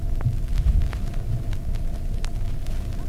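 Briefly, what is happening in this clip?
Vinyl record surface noise with no programme: a low rumble with scattered faint clicks.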